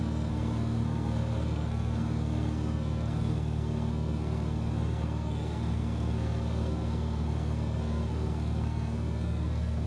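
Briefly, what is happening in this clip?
Single-engine light aircraft's piston engine and propeller droning steadily in flight, heard from inside the cabin.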